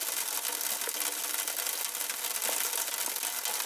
Sound effects > Natural elements and explosions
Snow/Sleet on Glass Pane - Contact Mic
Slapped my (Metal Marshmallow) contact mic onto a pane of glass and laid it in the yard to catch the snow/sleet. Recorded into a Zoom F3.
ambience, ambient, asmr, contact, crackle, f3, glass, marshmallow, metal, mic, pop, sleet, snow, texture, winter, zoom